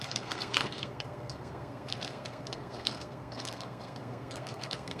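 Crinkly plastic candy bag being opened by hand, crackling and rustling in a quick flurry over the first second or so, then in scattered crackles.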